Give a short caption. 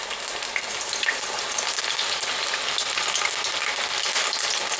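Battered shrimp deep-frying in hot oil in a frying pan: a hissing sizzle full of fine crackles. It starts faint and grows steadily louder as more pieces go into the oil.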